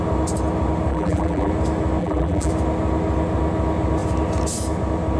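Diesel locomotive engine running steadily, heard inside the cab as a loud drone with a steady hum. Several short, sharp hisses or ticks come through it, the longest nearly four and a half seconds in.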